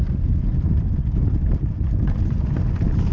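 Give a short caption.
Wind buffeting the action camera's microphone during a fast mountain bike descent, a loud low rumble that starts abruptly and holds, with scattered clicks and rattles from the bike and tyres on the dirt trail.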